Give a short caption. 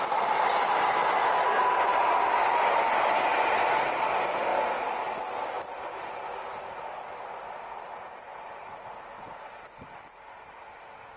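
Network Rail's New Measurement Train, a High Speed Train with Class 43 diesel power cars, passing through without stopping.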